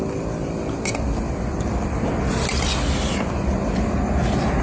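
Two light clicks of tableware over low room noise, the louder one nearly three seconds in.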